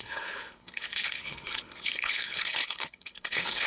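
Plastic wrapping on a notched steel guitar-neck straightedge crinkling and rustling in irregular bursts as it is handled and unwrapped, with one sharp click near the middle.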